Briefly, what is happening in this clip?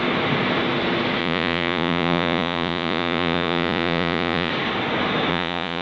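QCL 160 vertical ultrasonic washing machine running, its water jets spraying the glass vials inside the clear cover: a steady rushing noise with a faint hum under it.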